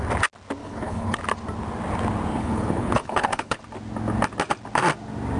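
Handling knocks and wind rumble on a handheld camera's microphone, with the low rumble of a distant approaching train growing louder near the end.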